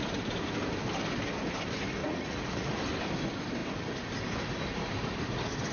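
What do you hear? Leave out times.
Coal cars of a unit coal freight train rolling past: a steady rumble of steel wheels with clickety-clack over the rail joints.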